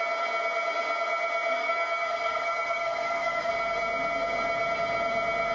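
A steady electrical whine of several held tones from a vintage electric railcar standing at a platform, with a low rumble joining about two seconds in.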